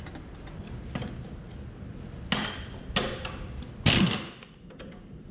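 A handful of separate metallic knocks and clanks at irregular spacing, the loudest about four seconds in with a brief ring, as an air impact wrench and socket work on the cutter-bar bolts of a hay mower.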